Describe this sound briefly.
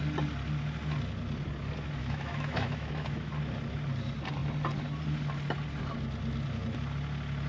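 Hands scraping and brushing loose grit on a bed of lifted paving slabs, with scattered small clicks of stones, over a steady low engine hum.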